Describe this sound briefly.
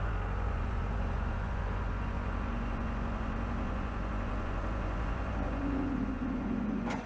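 Case 580L Series 2 backhoe's Cummins four-cylinder diesel running as the machine is driven and its loader worked.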